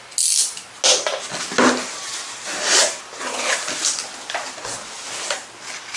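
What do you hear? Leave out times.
Cardboard box being opened by hand: packing tape slit and pulled off, the flaps folded back and a paper sheet handled. It comes as a string of separate rips, scrapes and rustles.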